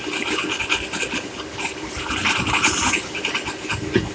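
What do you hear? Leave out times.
Pencil scratching on paper in quick, repeated shading strokes, faint, with denser runs of strokes here and there.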